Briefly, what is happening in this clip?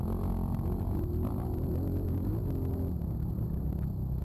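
Dirt bike engine running hard on an off-road track, its pitch rising and falling as the throttle is opened and closed through the turns. Loud throughout, close to the engine.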